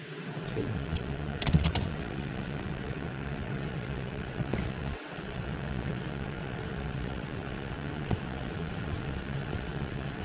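Steady background hum of machine-like room noise, with a few light clicks and taps scattered through it.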